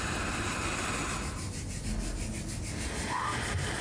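Hands rubbing together palm on palm, a faint steady swishing made to imitate tree branches rustling in the wind.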